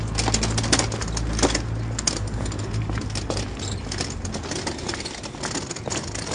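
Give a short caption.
Footsteps on a pavement: a run of sharp, irregular clicks.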